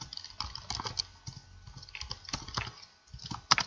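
Typing on a computer keyboard: irregular key clicks, with a quick run of louder keystrokes near the end.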